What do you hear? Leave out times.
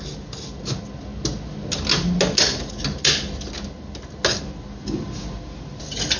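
Irregular sharp clicks and knocks of an HP LaserJet printer's plastic and sheet-metal parts being handled and fitted back together during reassembly.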